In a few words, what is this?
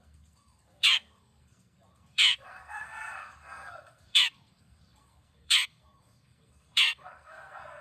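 shrike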